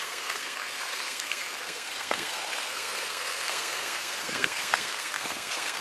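Small sea waves washing over shoreline rocks: a steady, quiet wash of water with a couple of faint knocks.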